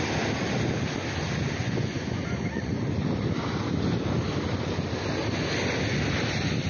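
Sea surf breaking and washing on a beach, a steady loud rush, with wind buffeting the microphone.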